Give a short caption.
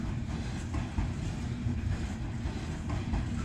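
Freight train rolling past, a steady rumble of wagons with the rapid clickety-clack of wheels over rail joints.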